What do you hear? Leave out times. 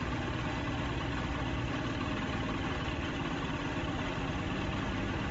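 A vehicle engine idling steadily, a low even engine hum.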